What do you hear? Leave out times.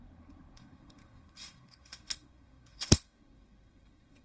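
Handheld fidget toys clicking and snapping at an irregular pace, with a few much louder sharp clicks.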